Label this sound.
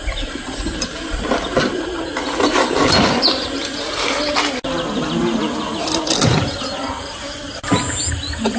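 clicks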